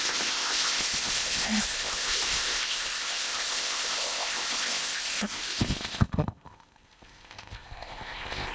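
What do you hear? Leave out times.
Steady rushing hiss of water running behind the ice of a frozen waterfall.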